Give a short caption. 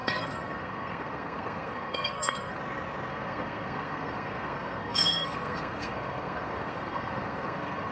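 Metal hand tools clinking as they are picked up and set down on a concrete floor.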